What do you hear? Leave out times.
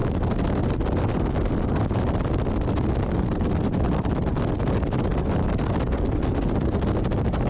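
Steady wind rush on the microphone of a motorcycle riding at highway speed, with the bike's engine and road noise underneath.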